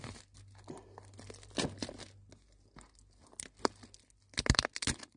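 Clear plastic shrink-wrap crinkling and tearing in the hands, with cardboard boxes being handled: a string of short sharp rustles, loudest about four and a half seconds in.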